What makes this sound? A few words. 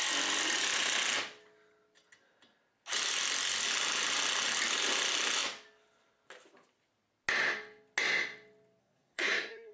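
impact driver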